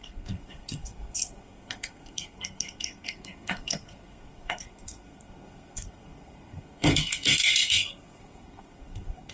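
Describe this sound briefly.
Scattered small clicks and taps of tweezers and small tools against the plastic and metal internals of an opened smartphone as it is taken apart.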